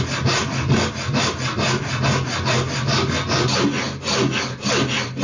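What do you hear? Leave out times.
Hand file rasping a block of wood clamped in a bench vise.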